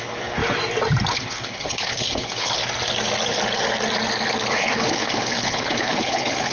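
Water from a water heater's drain hose pouring into a plastic bucket, starting about two and a half seconds in after a few short knocks, then running steadily. This is the tank being flushed with the cold supply open, the water carrying sediment stirred up from the bottom of the tank.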